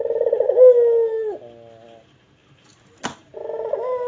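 Barbary dove (puter) cooing in long, deep calls: each opens with a quick rolling burr and then holds one steady tone that sags in pitch as it ends. A sharp click about three seconds in, then a second long coo begins.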